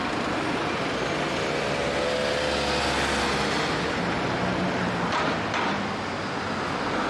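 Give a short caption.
Steady noise of heavy road traffic passing close: engines and tyres of cars, taxis and buses.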